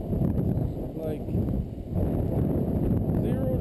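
Strong wind buffeting the camera microphone: a loud, gusting low rumble, with a faint voice coming through briefly about a second in and again near the end.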